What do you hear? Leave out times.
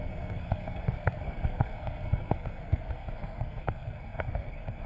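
Motorcycle engine running under way, its note climbing a couple of times as the rider opens the throttle. Tyres crunch over loose gravel, with scattered stone clicks.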